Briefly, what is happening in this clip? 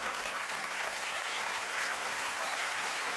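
Studio audience applauding steadily, an applause break after a joke.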